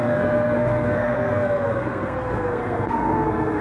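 An air-raid siren sounding an alert during a missile strike: one long held tone that slowly falls in pitch, over a steady background hiss.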